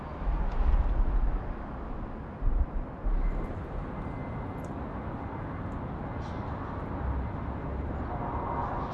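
City street ambience: a steady hum of distant traffic, with a few deep low rumbles in the first half.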